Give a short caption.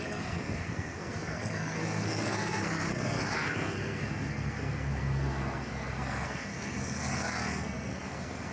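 Road traffic: motorcycles and cars, with a minibus and a light truck among them, driving past one after another.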